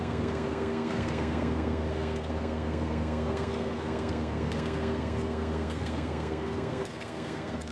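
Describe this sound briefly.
Steady hum with several low tones under a loud even hiss, the machinery background of an indoor ski hall.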